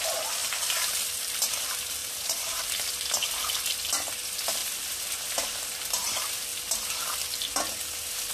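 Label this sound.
stir-frying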